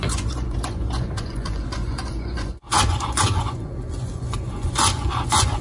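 Chef's knife chopping fresh parsley on a plastic cutting board: a handful of sharp, irregularly spaced knock-and-scrape strokes of the blade against the board, starting about two and a half seconds in after a stretch of low, steady background sound.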